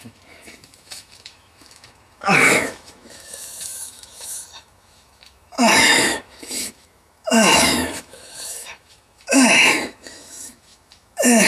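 A man's short, forceful exhalations with a grunt as he strains through dumbbell lateral raises, five of them, one per rep, about two seconds apart.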